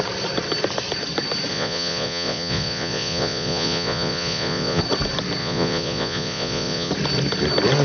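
Kitchen sink tap and sprayer running water over sliced carrots in a stainless steel colander: a steady hiss with water spattering on the carrots and the metal.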